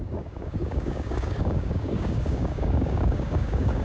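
Heavy wind buffeting the microphone on a moving two-wheeler, with a low road and engine rumble underneath.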